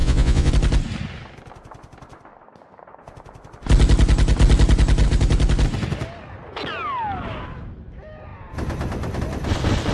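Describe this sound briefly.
Machine-gun fire in several long bursts of rapid shots, with falling whistles between some of the bursts.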